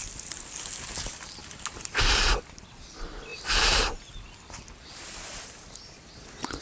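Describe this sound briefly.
Three short hissing puffs of air across the microphone.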